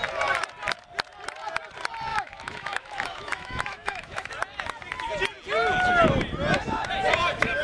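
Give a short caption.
Track-meet spectators talking and calling out.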